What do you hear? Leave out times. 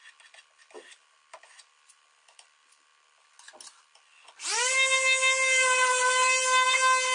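Small hand saw cutting in several short bouts of rapid strokes, trimming protruding wooden dowels flush with a pine frame.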